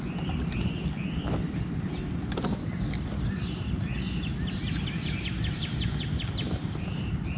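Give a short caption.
Songbirds calling from the shore.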